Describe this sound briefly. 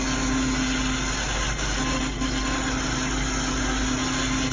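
Countertop blender running steadily, blending watermelon with lemon, ginger and turmeric into juice.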